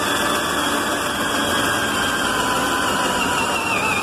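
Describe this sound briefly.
Cordless drill boring a pilot hole for a self-tapping screw through sheet steel.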